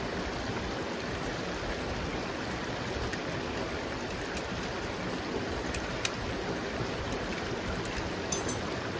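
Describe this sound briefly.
Creek water running steadily through a culvert.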